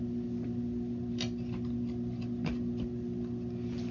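A low thump as a small object is grabbed off the carpet, then a few light clicks and taps of items being handled and sorted through by hand, over a steady low hum.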